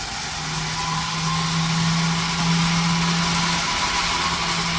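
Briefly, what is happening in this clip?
Submersible nano-bubble aerator starting up and running, turning out a cloud of fine bubbles.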